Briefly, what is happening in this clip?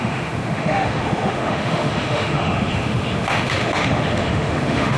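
Birds chirping repeatedly over a steady outdoor background.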